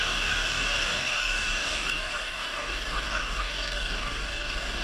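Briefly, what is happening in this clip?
Kart engine running hard through a racing lap, heard from the driver's seat.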